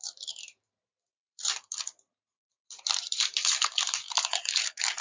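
Crinkly plastic wrapping being torn and peeled off a Zuru Mini Brands capsule. It starts with two brief rustles, then turns into continuous crackling and crinkling about three seconds in.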